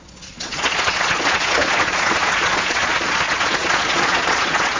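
Audience applauding, starting suddenly about a second in and continuing steadily.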